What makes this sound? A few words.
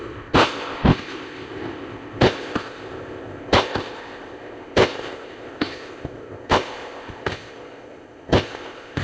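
fireworks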